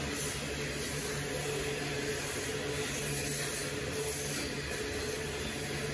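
Loaded coal hopper wagons rolling steadily past, under the steady low hum of the diesel engine of Aurizon locomotive 5023, which is pushing on the rear of the train and coming close.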